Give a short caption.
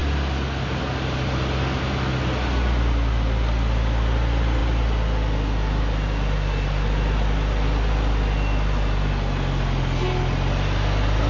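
Diesel engine of a Dongfeng truck heavily loaded with acacia logs, labouring in low gear as it crawls along a rough dirt track, its note rising and falling several times as the throttle changes.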